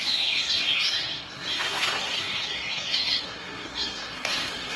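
Small birds chirping and twittering in quick, repeated high calls.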